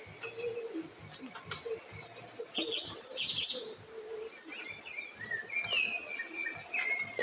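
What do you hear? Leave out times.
Birds calling, faint: runs of short, quickly repeated falling chirps, with thinner, higher chirps over them.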